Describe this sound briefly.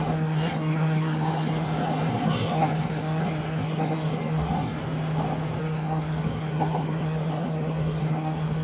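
Cabin noise of an MRT Purple Line electric metro train running along its elevated track: a steady low hum under an even rushing noise from the wheels and the moving train.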